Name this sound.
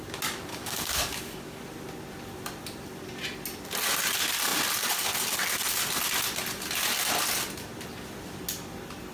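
plastic bag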